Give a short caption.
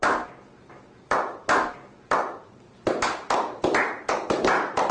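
A slow clap by a small group of men.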